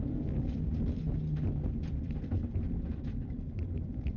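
Mitsubishi Lancer Evolution IX rally car's turbocharged four-cylinder engine running hard at speed, heard from inside the cabin, its pitch shifting as it pulls. About one and a half seconds in, a run of sharp clicks and knocks starts and lasts almost to the end.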